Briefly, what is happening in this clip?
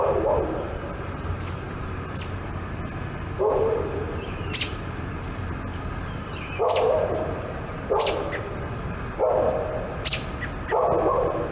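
A dog barking in short single barks at irregular intervals, about fifteen in all, with small birds chirping between the barks.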